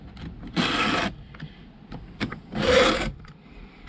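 Stihl file guide's round and flat files pushed across a chainsaw chain's cutter tooth and raker: two rasping file strokes about two seconds apart, with light clicks in between as the guide is set back. The chain tooth is being sharpened by hand.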